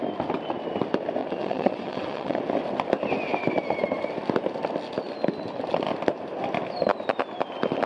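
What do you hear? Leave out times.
Fireworks going off all around: a dense, continuous run of sharp firecracker bangs and crackling, with several high whistles from whistling fireworks that fall in pitch.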